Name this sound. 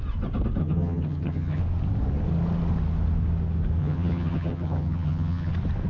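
jet ski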